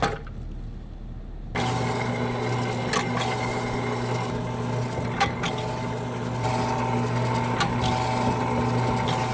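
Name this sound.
meat slicer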